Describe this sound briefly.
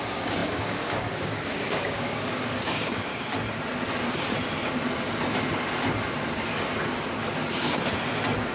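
INT-20 side seal shrink-wrapping machine running: a steady mechanical clatter of conveyors and sealer, broken by frequent sharp clicks and knocks.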